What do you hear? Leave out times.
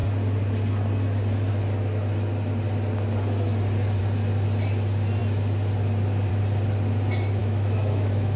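A steady, loud low machine hum that does not change, with scattered faint clicks over it.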